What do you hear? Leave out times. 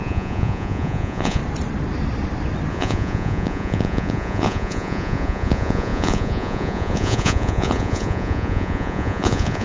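Honor guards' boots stamping on stone paving in a slow ceremonial high-step march.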